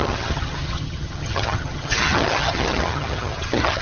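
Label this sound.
ocean waves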